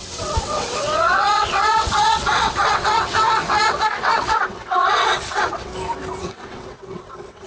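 A chicken calling: a rising note, then a quick run of repeated squawks about four a second, trailing off around five and a half seconds in.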